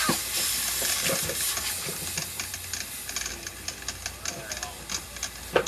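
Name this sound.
hiss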